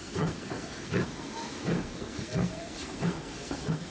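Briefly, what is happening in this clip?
Great Western Churchward 2-6-0 mogul steam locomotive pulling away with its train.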